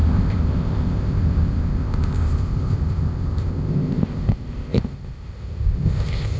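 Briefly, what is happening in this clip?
BMW N54 twin-turbo straight-six pulling hard under throttle, heard from inside the cabin.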